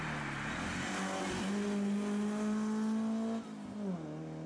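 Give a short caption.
BMW 3 Series (E36) rally cars driven hard on a stage, their engines revving up through the gears with the pitch climbing in each gear and dropping at every upshift. Several passes follow one another, with a brief lull between them.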